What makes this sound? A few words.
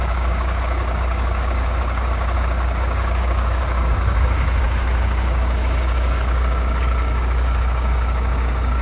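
truck engine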